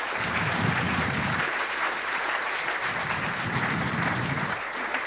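Audience applauding, a dense steady clapping that eases off slightly near the end.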